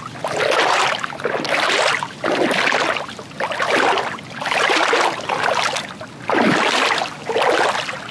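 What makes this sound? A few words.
footsteps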